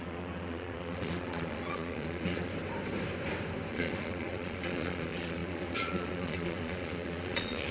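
Steady drone of a running generator, with a few sharp metal clanks, some ringing briefly, as carnival ride parts are handled and taken apart.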